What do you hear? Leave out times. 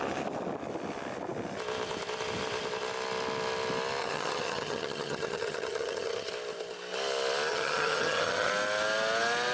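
Paramotor's small two-stroke engine and propeller running.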